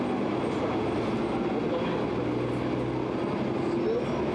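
Matsuura Railway MR-600 diesel railcar's engine running steadily under power as the single-car train starts to pull away from a station, heard from inside the passenger cabin.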